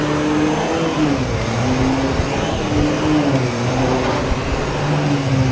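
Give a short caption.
Vacuum cleaner running steadily.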